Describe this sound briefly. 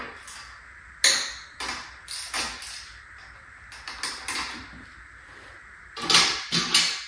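Workshop handling noise as a metal machine is taken apart: a series of irregular short clanks and scrapes from tools and metal parts.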